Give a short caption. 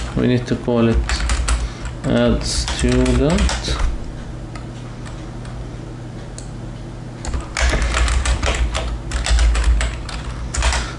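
Typing on a computer keyboard in uneven runs of key clicks, with pauses between runs.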